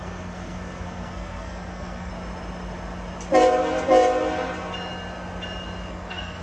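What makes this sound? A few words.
train horn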